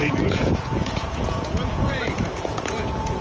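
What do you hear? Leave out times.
Pickleball paddles hitting a plastic ball: many sharp, irregular pops from this and the neighbouring courts, over players' voices.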